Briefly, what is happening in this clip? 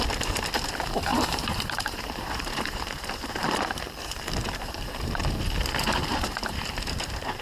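Canyon Strive full-suspension mountain bike descending a rocky trail: tyres crunching over stones and dirt with frequent clicks and knocks from the bike rattling over the rough ground, over a steady low rumble of wind on the microphone.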